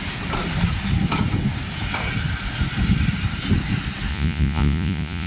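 Passenger coaches of a steam-hauled train rolling slowly past, with a steady low rumble and hiss and a few clicks as the wheels cross rail joints.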